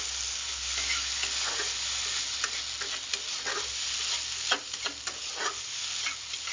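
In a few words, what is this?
frying food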